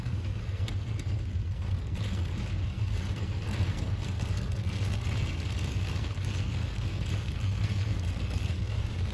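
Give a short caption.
Heavy rain beating on a moving car's windshield and roof, heard from inside the cabin, an even hiss over the steady low rumble of the tyres and engine.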